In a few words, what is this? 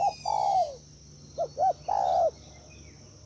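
dove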